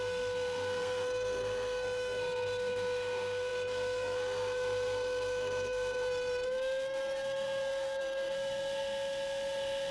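Align T-Rex 450 electric RC helicopter heard from on board: a loud, steady high-pitched whine from its motor and rotor drive. The pitch steps up slightly about six and a half seconds in.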